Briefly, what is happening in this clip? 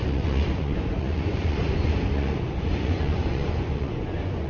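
New York City Subway A train car running along the track, heard from inside the car.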